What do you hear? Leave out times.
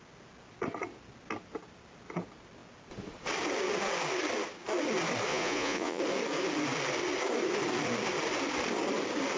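Cordless drill/driver running in short bursts as screws are driven into the wooden stretcher-bar corners, among sharp clicks and knocks of wood and screws being handled.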